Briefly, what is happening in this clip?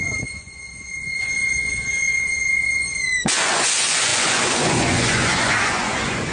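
A missile blasting out of a warship's deck vertical-launch cells.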